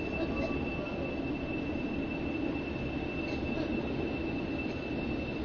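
Passenger coach of a train moving slowly out of a station, heard from inside: a steady low rumble with a thin, high steady tone held throughout.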